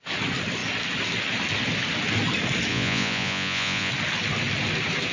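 Heavy rain pouring steadily, an even hiss that sets in after a split-second dropout at the start.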